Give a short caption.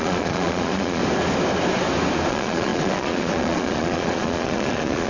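Berlin U-Bahn D57 prototype car running through a tunnel, heard from inside the cabin: a steady rumble of wheels on rail.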